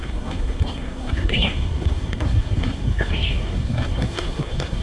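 Near-quiet country air with a small bird calling twice, short high chirps about two seconds apart, over a faint low rumble and a few light clicks.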